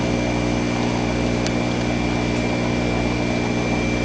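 Steady electrical hum of a jellyfish aquarium's pump and equipment running, with a faint high steady whine above it.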